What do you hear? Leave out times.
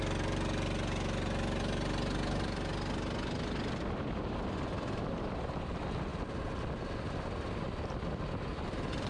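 Racing kart engine driven hard round the track over steady wind and road noise.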